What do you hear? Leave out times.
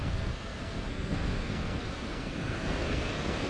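Ocean surf breaking and washing up a sandy beach, swelling and easing as waves come in, with wind buffeting the microphone as a low rumble underneath.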